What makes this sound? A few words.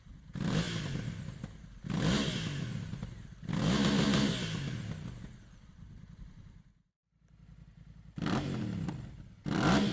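motorcycle exhaust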